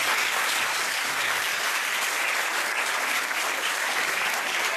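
An audience of schoolchildren applauding, dense and steady clapping from a roomful of people.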